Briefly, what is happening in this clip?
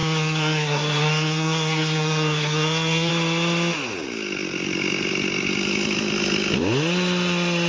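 Stihl MS 440 two-stroke chainsaw running flat out, ripping lengthwise through a southern yellow pine log in an Alaskan chainsaw mill.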